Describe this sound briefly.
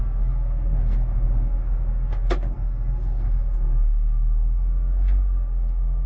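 Engine of a Stinger Stacker 8500 self-propelled bale stacker running, heard inside its cab: a steady low drone with fainter tones coming and going above it. A few sharp knocks cut through.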